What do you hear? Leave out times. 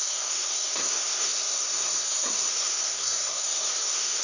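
Canister vacuum cleaner running with a steady whine.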